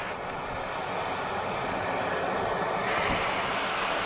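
Rough storm surf breaking on a beach, a steady rush of waves mixed with strong wind buffeting the microphone.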